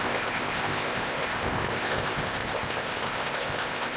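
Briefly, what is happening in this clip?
Heavy rain pouring down steadily as a dense, even hiss.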